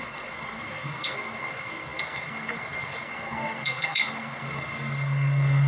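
Metal fork and spoon clinking a few times against ceramic plates and bowls, with a quick cluster of clinks about three and a half seconds in. Near the end a low steady hum rises for about a second and a half.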